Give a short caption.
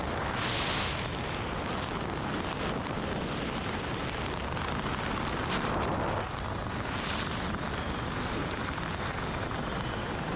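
Wind rushing and buffeting over the microphone while flying under an open parachute.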